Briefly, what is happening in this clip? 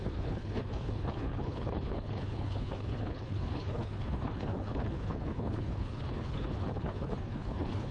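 Wind rushing over the microphone of a moving motorcycle, with a steady low rumble underneath.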